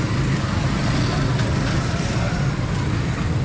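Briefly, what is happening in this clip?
Busy market street ambience: a steady engine drone from motor traffic, with faint voices in the background.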